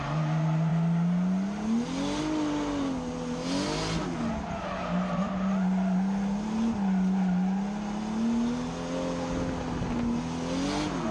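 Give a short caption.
Drift car's engine heard from inside the cabin, revving up and dropping back over and over as it is driven hard through corners, with short bursts of tyre squeal several times.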